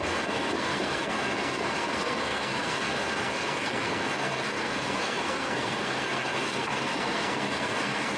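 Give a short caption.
Freight train of tank cars rolling past with a steady rattle of wheels on rail and a thin, steady high squeal from the wheels.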